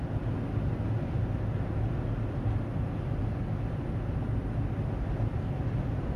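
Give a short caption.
Steady low vehicle rumble.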